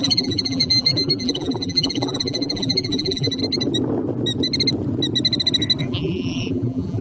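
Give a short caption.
Killdeer giving alarm calls during a broken-wing distraction display, the behaviour it uses to draw a predator away from its nest.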